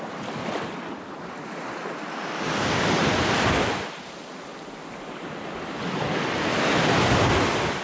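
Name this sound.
ocean waves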